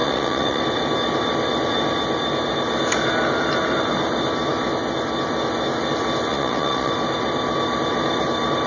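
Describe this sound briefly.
Rail vehicle's engine running, heard from the cab: a steady drone with several constant tones.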